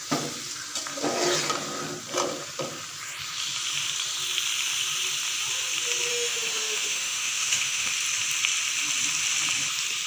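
A metal spoon stirring and scraping through aloo gobi gosht in a pot, several strokes in the first three seconds, then a steady sizzle of the curry frying.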